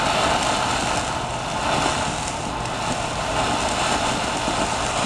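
Ground spark fountain firework burning with a steady, fairly faint hiss.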